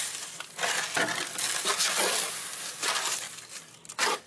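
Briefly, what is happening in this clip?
Portable drum concrete mixer tipped to pour.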